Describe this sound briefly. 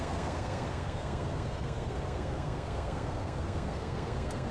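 Creek whitewater rushing in a steady, unbroken roar.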